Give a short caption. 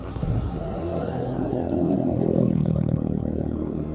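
Motor vehicles passing one after another over a constant low rumble of wind on the microphone, each engine note falling in pitch as it goes by.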